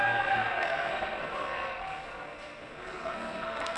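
Steady ambience of a large gymnasium during a stoppage in play, with faint, distant voices.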